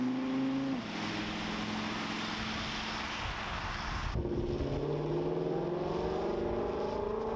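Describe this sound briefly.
Sports cars accelerating hard on wet streets.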